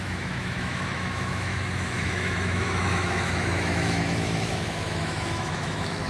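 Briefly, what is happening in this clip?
Road traffic.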